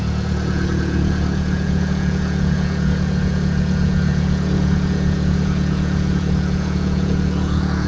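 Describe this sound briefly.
Car engine idling steadily, heard from the open engine bay.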